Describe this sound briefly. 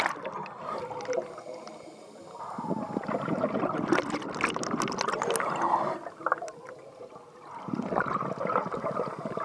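Scuba diver's exhaled bubbles gurgling out of the regulator, heard underwater.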